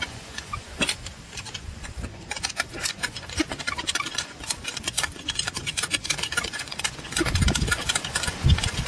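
Quick metallic clicks and clinks of hand tools and parts on a Lambretta scooter engine, becoming dense from about two and a half seconds in, with duller knocks near the end.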